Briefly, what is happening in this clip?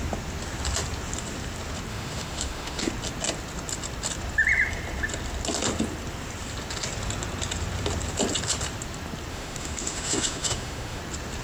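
Goslings pecking and tearing at a napa cabbage: faint, scattered crisp clicks and snaps of bills on the leaves, with two short high peeps.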